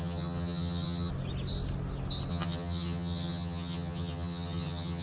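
Small birds chirping in quick, repeated calls over the steady low drone of a twin-engine turboprop on its landing approach.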